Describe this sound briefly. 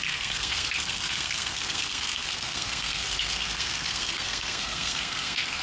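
Heavy rain falling steadily onto a rooftop terrace, a dense patter of drops striking the deck and parapet.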